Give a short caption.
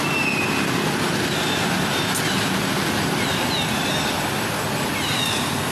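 Steady low outdoor background rumble.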